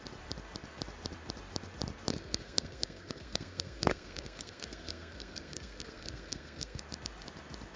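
Bare Cherry MX Black linear keyboard switch, its slider ground down on both wings and the back face, pressed and released over and over by hand. It gives faint clicks of the slider bottoming out and springing back, about three or four a second, with one louder click about three and a half seconds in. It is a test of the slider's scratchiness after grinding, which to the tester's ear is only slightly less than a stock switch's.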